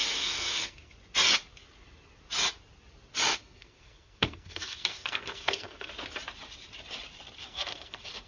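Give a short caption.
Paper rustling and crinkling as a sheet of paper pattern is handled and pressed onto a small wooden block.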